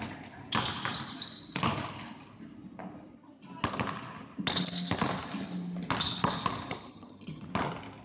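Basketball dribbled on a hardwood gym floor, the bounces coming at an irregular pace and echoing around a large hall.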